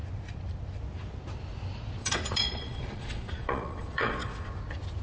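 Steel bolts, nuts and hand tools clinking, four sharp metallic clinks in the second half, one ringing briefly, as a semi-truck brake chamber's mounting hardware is being refitted.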